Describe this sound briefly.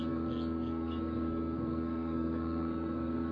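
Steady hum of an egg incubator running, with newly hatched ducklings peeping in three runs of quick, high peeps.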